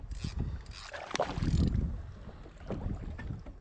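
Small fish splashing at the surface as it is lifted out of the sea beside a kayak, the loudest splash about a second in, with water slapping the hull and wind on the microphone.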